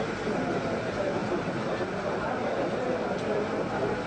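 Loud, steady babble of many people talking at once in a crowd, with no single voice standing out.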